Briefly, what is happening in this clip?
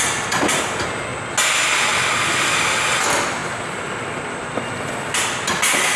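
Multi-station vacuum packaging machine being loaded: a run of sharp knocks and rushing hisses as lined cardboard boxes are set onto its stainless-steel stations, with two longer hisses later on. A steady machine hum with a faint high whine runs underneath.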